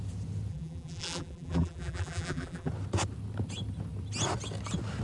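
A small finch working a window bird feeder: a few sharp taps and short scratchy rustles at irregular intervals as its beak and feet hit the tray and shift the black sunflower seeds, the sharpest tap just past halfway.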